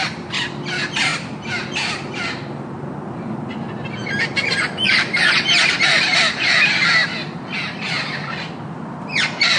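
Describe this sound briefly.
Parrots calling in rapid runs of shrill squawks and chatter, with two short pauses.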